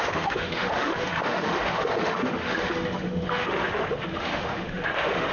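Shallow seawater splashing and sloshing around wading legs, heard up close, in irregular surges as each step churns the water.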